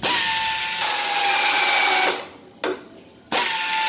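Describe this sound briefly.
CNC plasma table's spindle (drill tool) spinning a coarse 2-inch Scotch-Brite Roloc disc against sheet steel for engine turning.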